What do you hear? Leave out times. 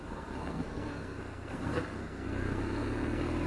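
BMW R1200GSA's boxer-twin engine running at low speed, heard from the rider's seat.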